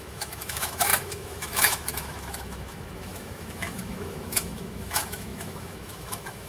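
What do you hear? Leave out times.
Clothes hangers clicking and scraping along a shop rail as garments are pushed aside, in irregular light clicks with a faint steady hum behind them.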